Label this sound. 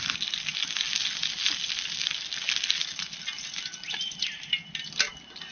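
campfire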